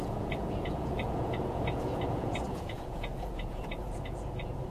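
Volvo FH truck on the move, heard from inside the cab: a steady engine and road rumble, with a light, regular ticking about three times a second over it.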